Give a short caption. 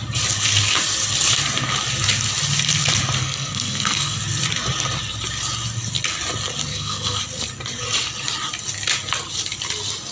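Dried onion and spice vadiyam mixture being mixed into onion juice in a bowl: uneven bursts of wet, crackly mixing noise with a few sharp clicks.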